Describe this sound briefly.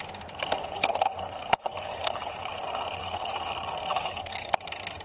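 Bicycles rolling slowly, with a handful of sharp clicks and rattles from the bike, over a steady rumble of road traffic.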